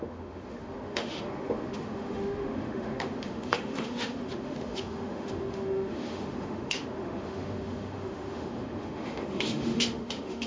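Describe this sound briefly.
Spoons and forks clinking and scraping on plates as several people eat, a scattering of sharp clinks over a steady low background.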